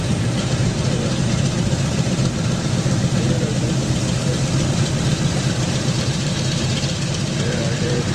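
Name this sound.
aircraft engine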